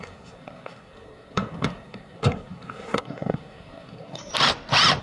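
A few sharp metal clicks as the socket and bolt are set on the seat rail, then a cordless drill with a socket extension runs in three short bursts, spinning a 16 mm seat bolt in without tightening it.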